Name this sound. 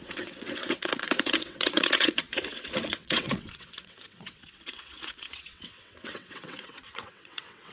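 paper wrapping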